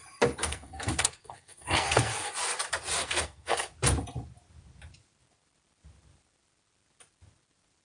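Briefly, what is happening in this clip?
Plastic clicks, knocks and scraping from a flat-screen monitor's casing and parts being handled as it is taken apart.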